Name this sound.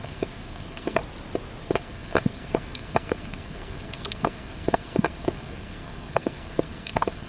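underwater clicks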